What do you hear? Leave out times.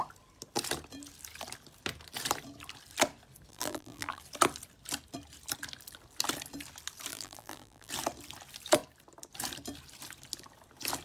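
Slime being squeezed and pressed by hand, making quick, irregular wet clicks and pops.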